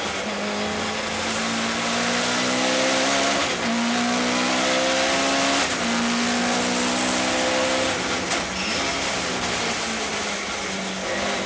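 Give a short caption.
Sunbeam Lotus race car's 2.2-litre four-cylinder engine at racing speed, heard from inside the car.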